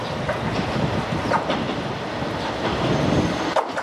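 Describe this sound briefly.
Heisei Chikuho Railway 400-series diesel railcar approaching and passing close by, its engine and wheels on the rails growing louder.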